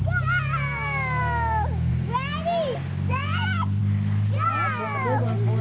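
Young children squealing in high voices: one long falling squeal in the first two seconds, then a run of short squeals that rise and fall, over a steady low rumble.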